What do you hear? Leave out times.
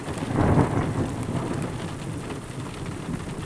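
Rain falling steadily with scattered faint drop ticks.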